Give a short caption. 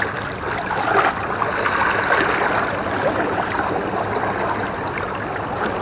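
Sea water washing and lapping against a concrete seawall, a steady splashy wash.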